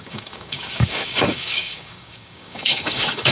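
Handling sounds of a campervan window frame being fitted into its opening by hand: a few knocks and clicks, the sharpest about three seconds in, with a brief scraping rub between them.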